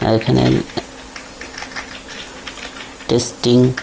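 Computer keyboard typing: a run of quiet key clicks as a file name is typed.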